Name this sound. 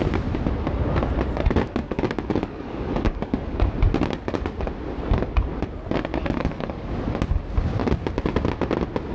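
fireworks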